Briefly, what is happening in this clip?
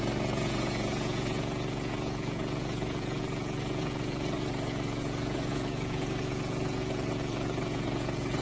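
Kohler gasoline engine of a portable bandsaw mill running steadily.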